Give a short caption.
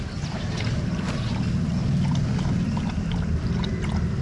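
A bull drinking from a plastic bucket, with faint wet slurping clicks over a low steady rumble of wind on the microphone.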